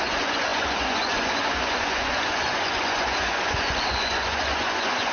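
Wind outdoors: a steady rushing, with a few brief low buffets of wind on the microphone.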